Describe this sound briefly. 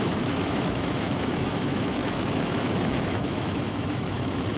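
Steady storm noise of heavy rain, a continuous rushing hiss with no breaks.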